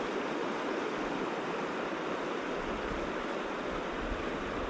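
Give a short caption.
Shallow stream water running over a rocky riffle just below the microphone: a steady rush of flowing water.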